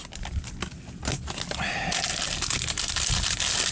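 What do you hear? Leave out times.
Plastic packet of breadcrumbs being torn open and handled.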